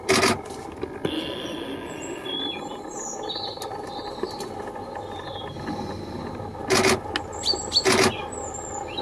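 Great spotted woodpecker pecking at tree bark in short bursts of rapid taps: once near the start and twice near the end, about a second apart. Faint chirps of small birds sound in between.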